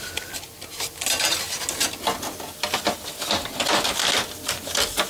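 Irregular clicks, taps and small knocks of plastic case parts and screws being handled and fitted while the Amiga 1200 computer is put back together. The clicks come unevenly, thicker in the second half.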